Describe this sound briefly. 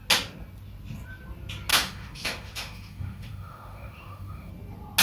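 A quiet room with about six short, sharp clicks or taps.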